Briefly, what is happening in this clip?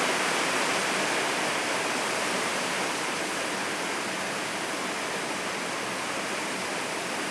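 Mountain creek rushing steadily over boulders, back at its normal level after a storm spate has gone down.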